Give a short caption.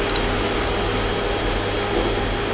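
Computer mouse clicks.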